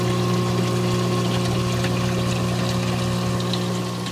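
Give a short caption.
Water pouring from a saltwater aquarium's overflow drain hose into the filter cup of its sump, a steady splashing over the hum of the pump.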